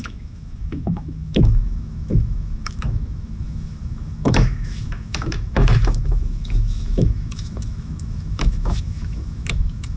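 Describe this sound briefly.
Irregular knocks and thunks on a fishing kayak's hull and gear as a hooked sea trout is brought aboard, over a low steady rumble.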